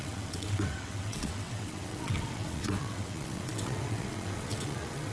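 Computer keyboard keys pressed a few times, scattered sharp clicks as the code is edited, over a faint steady low hum.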